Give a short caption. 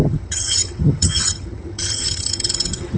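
TONE 1/2-inch (12.7 mm) coarse-tooth ratchet handle clicking as its head is turned back and forth, in four quick runs of clicks. The reversing lever has just been flipped, and the pawl is working in the reversed direction.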